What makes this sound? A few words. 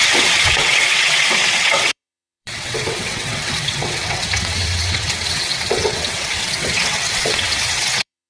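frying food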